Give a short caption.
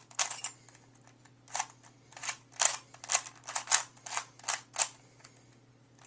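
Plastic Rubik's Cube layers being turned fast by hand during a timed solve.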